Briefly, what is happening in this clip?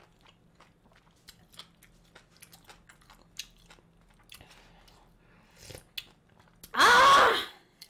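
Close-miked eating of mala tang: noodles slurped and chewed, with small wet clicks throughout.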